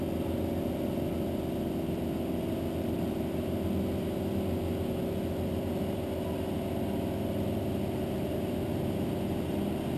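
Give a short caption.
A ride-on laser screed's engine running steadily as the machine drags its screed head through wet concrete, a constant loud drone.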